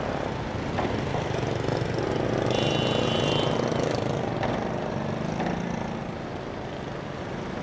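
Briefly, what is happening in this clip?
Motorbike and car engines running as traffic rolls off a river car ferry, with knocks as wheels cross the steel ramp.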